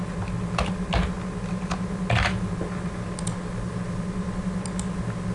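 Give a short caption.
Computer keyboard keys pressed as scattered single taps rather than fast typing, a dozen or so isolated clicks, over a steady low electrical hum.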